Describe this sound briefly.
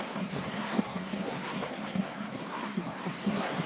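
Steady rushing noise, like wind and surf, running evenly with no distinct events.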